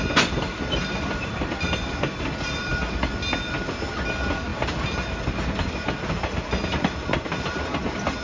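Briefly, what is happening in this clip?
Southern 2-8-0 No. 401's steam whistle, a chord of several tones, sounding the grade-crossing signal: long, long, short, long.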